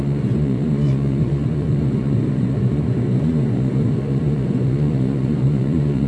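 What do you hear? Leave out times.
Steady low rumble of an airliner in flight, its engine noise and rushing air heard inside the passenger cabin.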